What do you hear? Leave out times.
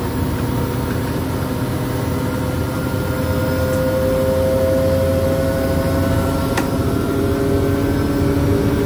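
Beko front-loading washing machine running with water in its turning drum: a steady motor hum with several whining tones that rise slowly in pitch.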